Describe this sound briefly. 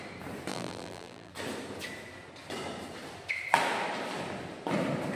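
Badminton doubles rally.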